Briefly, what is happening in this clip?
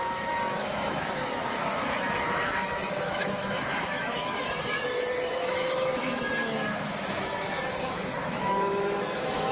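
Formula 1 cars running on the circuit, passing one after another, their engine notes rising and falling in pitch with each pass.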